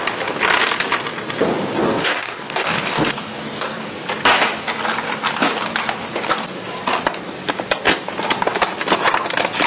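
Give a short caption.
Shellfish shells clattering against stainless steel trays and each other: a quick, uneven run of sharp clicks and clacks.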